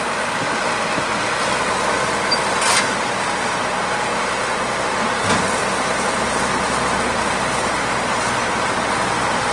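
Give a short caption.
Heavy diesel engines of crawler side-boom tractors running steadily.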